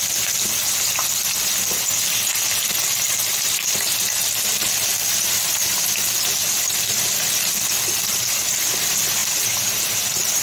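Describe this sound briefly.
Chopped onions frying in hot oil in a stainless steel pan.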